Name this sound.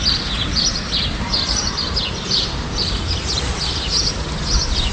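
bird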